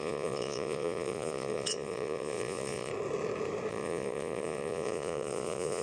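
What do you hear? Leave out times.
Vevor smelting furnace running with a steady rushing burner noise while it melts aluminum scrap in its crucible. Metal pieces clink and scrape against the crucible.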